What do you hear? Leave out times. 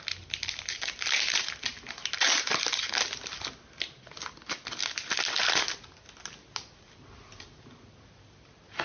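Foil trading-card booster packet being torn open and crumpled by hand, crinkling and crackling in irregular bursts.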